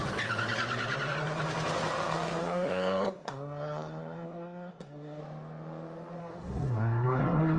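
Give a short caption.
Peugeot 308 Racing Cup's turbocharged four-cylinder engine pulling hard at full throttle, its pitch climbing.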